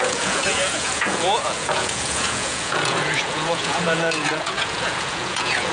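Food sizzling and frying in hot oil in a large pilaf cauldron while it is stirred, with a steady hiss broken by frequent sharp scrapes and knocks of the metal stirring tool against the pot.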